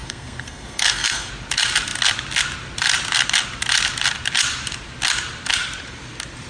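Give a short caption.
A 3x3 Rubik's cube being turned quickly by hand, its plastic layers clicking in rapid bursts through the last step of the solve. The clicks come in runs.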